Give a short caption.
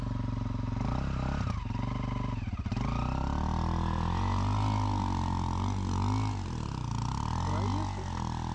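Enduro motorcycle engines revving hard, pitch rising and falling with the throttle as a bike works through a stream crossing.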